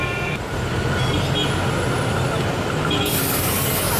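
A motor vehicle's engine running steadily with a low rumble; a bright hiss joins about three seconds in.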